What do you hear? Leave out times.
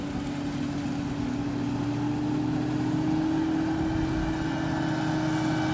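Krone Big X600 forage harvester chopping maize alongside a tractor pulling a silage trailer: a steady machine drone that grows louder as they approach.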